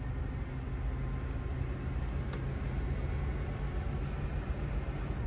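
Old motorhome's engine pulling in second gear of its three-speed transmission before the shift into third, a steady low drone heard from inside the cab with road and wind noise.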